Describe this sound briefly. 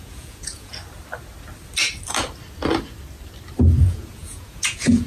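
A glass mug packed with ice, handled and drunk from through a plastic straw.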